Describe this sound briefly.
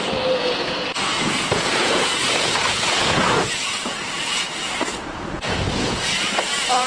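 Indistinct voices over a steady outdoor noise, with no clear words.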